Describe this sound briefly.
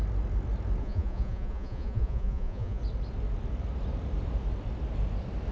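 Road traffic passing.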